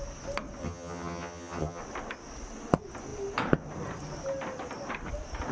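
Steady high-pitched insect chorus, with a few sharp clicks and knocks scattered through it; the loudest click comes about two and a half seconds in.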